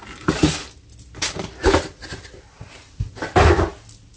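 A cardboard box lined with tissue paper being picked up and moved off a tabletop: a few short rustles, scrapes and knocks with quiet gaps between, the largest cluster near the end.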